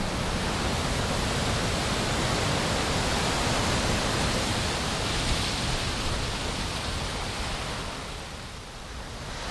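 Steady rushing hiss-like noise with no distinct strokes or tones. It swells through the middle and fades away near the end.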